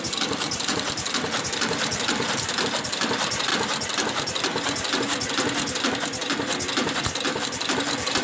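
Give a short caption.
Automatic pouch packing machine running: a steady, fast mechanical clatter of rapid clicks with no pauses.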